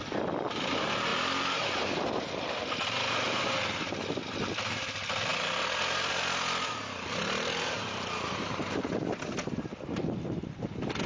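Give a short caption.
Dinli 700 ATV engine revving hard under throttle and easing off in several long runs, its pitch rising and falling as the quad accelerates for wheelies through a CVT fitted with a Dr. Pulley HiT clutch.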